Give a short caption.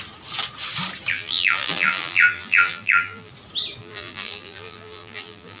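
Small birds calling, with two quick runs of four or five short chirps, among scattered knocks and rustling as a long bird-net pole is handled in thick undergrowth. A steady high insect drone runs underneath.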